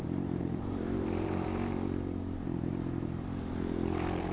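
Honda Grom's 125 cc single-cylinder four-stroke engine running under way at a fairly steady pitch, with slight rises and dips in revs.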